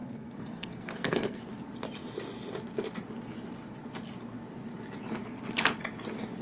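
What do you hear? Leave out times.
Eating sounds of boiled crawfish.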